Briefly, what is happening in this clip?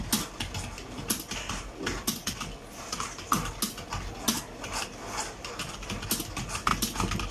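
Fast continuous typing on a computer keyboard: a quick, uneven stream of key clicks.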